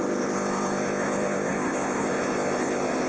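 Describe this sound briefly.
Honeybee swarm buzzing: many bees' wings making a steady, even drone with a low hum and its overtones.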